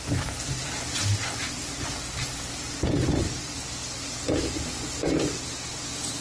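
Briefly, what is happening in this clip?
Chopped onions and turmeric powder sizzling in hot oil in a pan while a spatula stirs them, with light clicks and scrapes of the spatula on the pan.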